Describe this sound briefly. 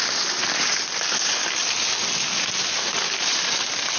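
Leaves and undergrowth rustling and crackling, with scattered small clicks of twigs, as someone moves through the forest brush.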